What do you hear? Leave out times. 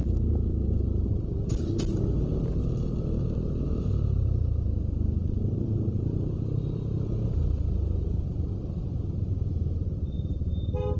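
Yamaha Mio Aerox 155's single-cylinder 155 cc four-stroke scooter engine running while riding slowly through traffic, its pitch rising and falling with the throttle.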